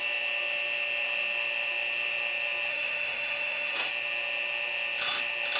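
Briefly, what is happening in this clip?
Bench grinder running with a steady high whine, while the teeth of a sawmill bandsaw blade are touched to the wheel.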